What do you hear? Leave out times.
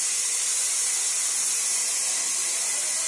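Sawmill band saw running with a steady high hiss, ripping a long thin plank.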